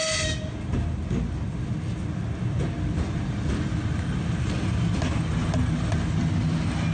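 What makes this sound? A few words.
passenger train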